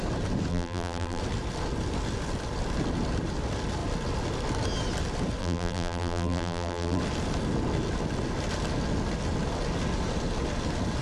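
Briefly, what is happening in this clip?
Wind rushing over an action camera's microphone on a moving road bike.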